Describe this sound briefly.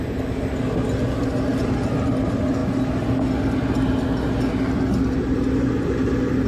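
Conveyor-fed box printer running with a steady mechanical hum, with a few sharp knocks scattered through as boxes move along the rollers.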